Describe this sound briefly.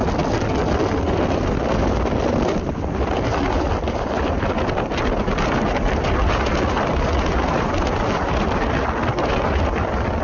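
Strong wind blowing across a phone microphone: a loud, steady rush with heavy low rumble.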